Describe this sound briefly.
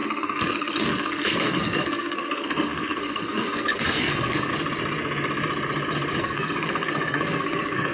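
Mahindra 575 DI tractor's four-cylinder diesel engine running steadily while driving a rear-mounted rotary tiller that churns the soil, with occasional sharp knocks.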